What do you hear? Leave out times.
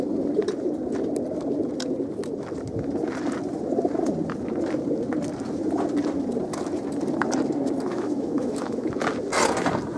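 A large flock of racing pigeons cooing together in the crates of a transporter truck: a continuous low chorus of overlapping coos, with scattered sharp clicks throughout.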